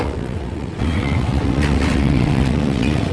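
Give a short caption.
Roadside street ambience: steady traffic rumble from passing vehicles.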